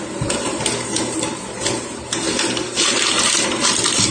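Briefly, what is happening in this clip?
Powdered starch in a cast-iron skillet being pressed and smoothed flat by hand, giving irregular crunching, scraping and tapping sounds.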